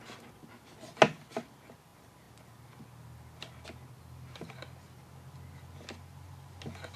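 Quick-grip bar clamps being squeezed and set against a wooden block: a few sharp clicks and knocks, the loudest about a second in, then scattered lighter clicks. A faint low hum comes in partway through.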